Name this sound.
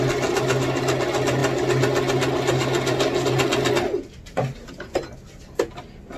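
sewing machine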